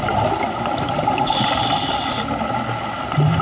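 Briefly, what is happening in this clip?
Scuba diver breathing through a regulator underwater.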